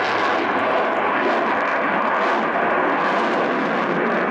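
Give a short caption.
MiG-29 fighter's twin RD-33 turbofan jet engines at display power, a loud, steady rushing jet noise as the aircraft climbs steeply overhead.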